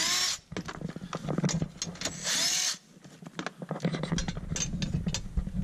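Milwaukee cordless driver spinning out 10 mm bolts: two short whirring bursts of the motor, then a longer run of rapid clicking and rattling.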